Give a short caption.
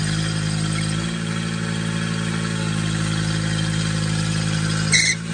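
Cub Cadet garden tractor engine running at a steady speed while the front loader's bucket is raised and tilted.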